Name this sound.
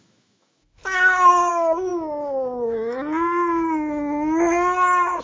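cat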